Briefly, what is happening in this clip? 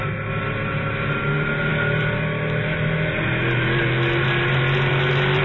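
Late model stock car's V8 engine at racing speed, heard from inside the cockpit.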